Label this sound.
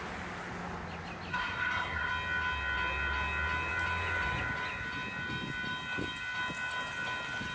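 crossing bell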